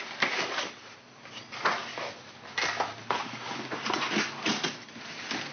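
Packaging being handled and opened by hand: paper and plastic rustling and crinkling in short, irregular scrapes.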